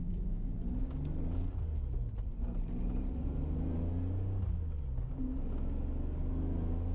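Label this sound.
car engine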